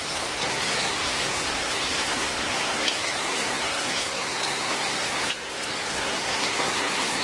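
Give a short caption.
Steady rain falling, a dense hiss full of many separate close drops.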